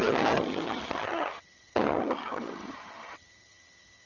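Aircraft VHF radio static as a transmission ends: a hiss that cuts off, then a second burst of static opening with a click about two seconds in and cutting off again after about a second and a half as the squelch closes.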